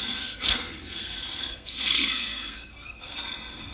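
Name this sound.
ape breathing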